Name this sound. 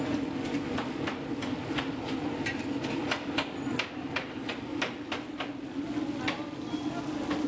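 cooking utensils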